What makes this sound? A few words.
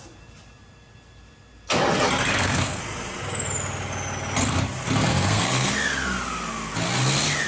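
tractor engine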